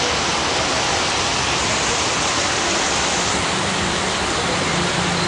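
Heavy tropical rain pouring steadily, a dense, even hiss with no letup.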